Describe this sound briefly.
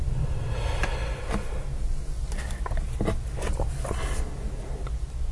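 Close-up handling of a dip pen and a bottle of ink.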